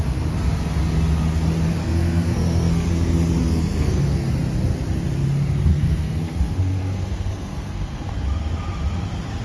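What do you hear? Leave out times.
Steady city road traffic: cars driving past, their engines rising and falling in pitch as they go by over a constant tyre and road noise.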